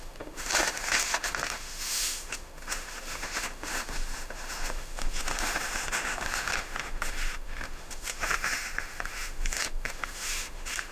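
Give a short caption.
Paper rustling and crinkling as hands press flat, open and fold an envelope document holder made of paper, in many short, irregular rustles.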